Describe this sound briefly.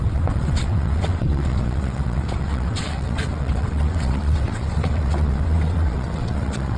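Steady low rumble of city traffic outdoors.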